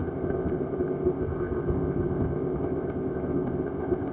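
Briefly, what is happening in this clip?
Low, steady underwater rumble picked up by a camera in an underwater housing, with no voices.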